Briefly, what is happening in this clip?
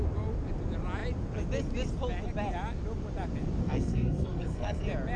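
Steady, heavy wind noise from the airflow of a tandem paraglider in flight buffeting an action camera's microphone, with faint pitched calls or voices over it.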